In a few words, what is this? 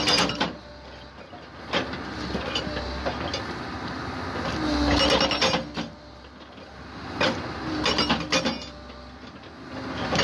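hydraulic breaker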